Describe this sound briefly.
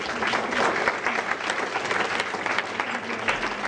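Audience applauding: dense, many-handed clapping that starts abruptly.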